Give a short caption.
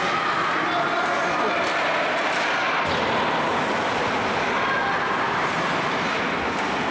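Rinkside sound of an ice hockey game: untranscribed voices of spectators and players chattering and calling over a steady background, with scattered knocks from sticks, puck and boards.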